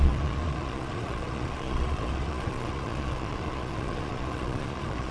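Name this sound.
wind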